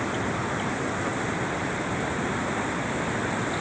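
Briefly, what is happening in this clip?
Steady rushing of flowing river water, an even, unbroken noise.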